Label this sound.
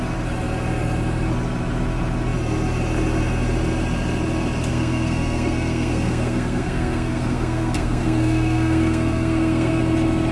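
tractor engine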